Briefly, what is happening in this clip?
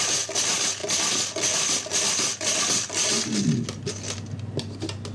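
Numbered raffle chips rattling inside a skull-shaped jar as it is shaken hard to mix them, a fast steady clatter of many small clicks.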